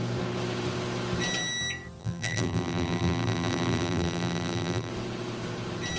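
LG countertop microwave oven running with a steady electrical hum while it heats. A beep sounds about a second in and the hum stops briefly. Then a click, and the hum starts again. The hum thins about four and a half seconds in, and the end-of-cycle beeping begins just before the end.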